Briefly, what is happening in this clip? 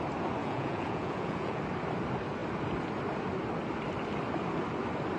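Fast river water rushing over rocks, a steady, even wash of noise throughout.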